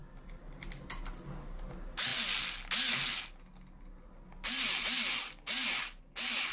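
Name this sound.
power screwdriver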